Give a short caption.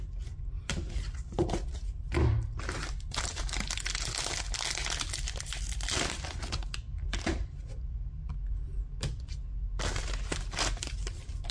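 Foil wrapper of a 2023 Panini Illusions football card pack being crinkled and torn open, in spells of crackling and tearing.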